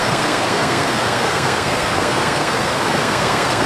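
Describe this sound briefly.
Steady rush of falling water from a waterfall.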